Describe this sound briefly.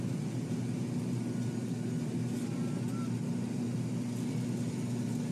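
ATR 42 turboprop engines and propellers at climb power, heard inside the cabin as a loud, steady drone with two deep humming tones, one an octave above the other.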